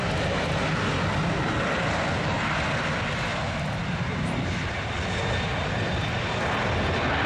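Boeing 737-800's twin CFM56-7B turbofan engines at takeoff thrust during the takeoff roll: loud and steady, a deep rumble under a broad rushing hiss.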